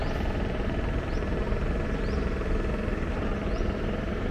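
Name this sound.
ambient noise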